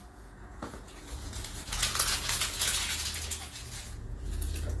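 Packing tape being torn open on a cardboard shipping box by hand: a dense crinkling, tearing stretch begins about one and a half seconds in and lasts about two seconds, and a low rumble of the box being handled builds near the end.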